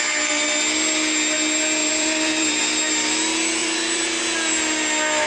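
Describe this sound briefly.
A handheld electric rotary tool runs at high speed against an aluminium piston crown, cleaning it. It gives a steady whine that dips and recovers in pitch now and then, with bursts of scratchier noise where the bit rubs the metal.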